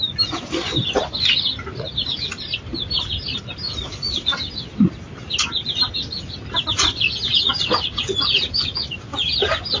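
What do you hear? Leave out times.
Birds chirping in quick, high, continuous twitters, with a few faint sharp taps now and then.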